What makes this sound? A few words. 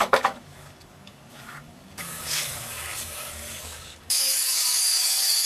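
cordless drill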